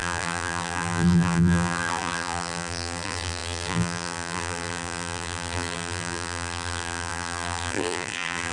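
Tennis ball bounced twice on the court about a second in, then two sharp knocks of ball and racket close together near the end. A faint warbling tone, like a distant siren, sounds under the bounces.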